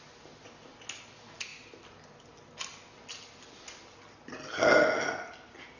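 Close-up mouth sounds of someone chewing food: a few sharp, wet clicks, then a loud burp about four and a half seconds in, lasting about a second.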